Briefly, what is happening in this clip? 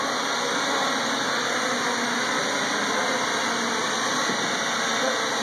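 Propellers of the ETFD2 quadcopter, whose rotors sit under a foam deck with cut airflow holes, spinning in flight.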